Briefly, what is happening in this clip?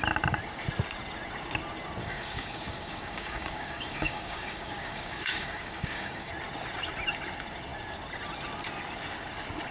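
Steady, high-pitched insect chorus with a fast pulsing trill.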